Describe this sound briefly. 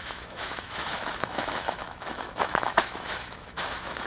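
Aluminium foil sheets rustling and crinkling as they are handled and smoothed flat.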